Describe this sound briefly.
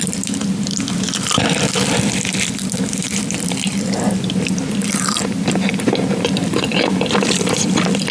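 Close-miked chewing of a Jamaican beef patty: wet mouth sounds broken by many small crisp crackles from the flaky pastry crust.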